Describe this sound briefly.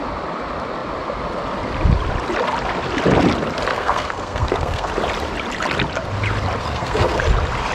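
Shallow stream water running steadily over gravel, with irregular splashing and sloshing from legs wading through it.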